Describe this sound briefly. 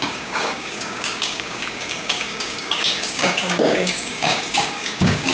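A young pig's irregular small clicks and wet smacking noises as it chews cheese treats and steps about on a tile floor.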